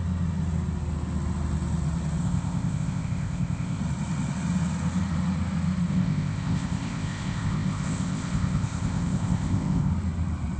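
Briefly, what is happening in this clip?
Mustang MTL325 compact track loader's diesel engine running steadily under load while it pushes dirt.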